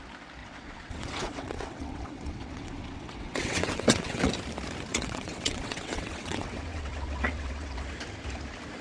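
Rain dripping and trickling, with a few scattered, irregular clicks and knocks.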